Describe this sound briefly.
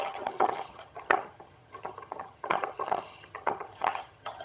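Phillips screwdriver driving a screw by hand through a plastic toboggan bottom.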